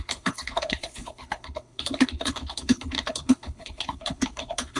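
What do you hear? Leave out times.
Typing on a computer keyboard.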